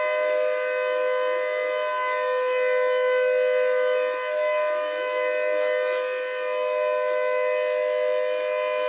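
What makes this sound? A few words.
siren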